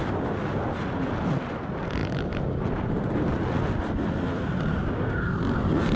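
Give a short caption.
Dirt bike engine heard onboard, revving up and down with the throttle as it is ridden around a motocross track, its pitch rising and falling again and again over a constant rush of wind noise.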